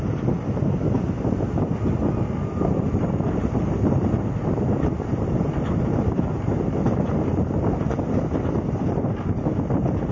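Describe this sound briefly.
Express passenger train running, its wheels rumbling and rattling steadily on the track, heard through an open coach window.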